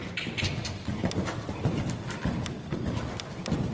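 Horse cantering on soft sand arena footing: a steady rhythm of muffled hoofbeats with many sharp clicks among them.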